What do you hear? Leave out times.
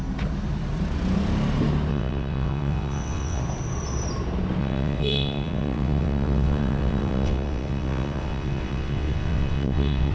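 Street traffic ambience: vehicle engines running in a steady low rumble.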